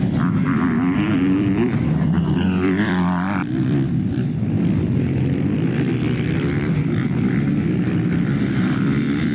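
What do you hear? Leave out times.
Motocross dirt bike engines racing on a dirt track, several bikes at once, revving up and down continuously as the riders accelerate and back off.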